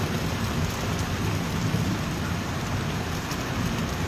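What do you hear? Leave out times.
Heavy rain pouring steadily onto a wet concrete rooftop: a dense, even hiss with no breaks.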